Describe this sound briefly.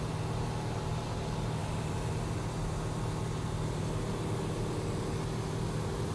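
Cessna 172's piston engine and propeller running steadily in flight, heard loud and unchanging from inside the cabin.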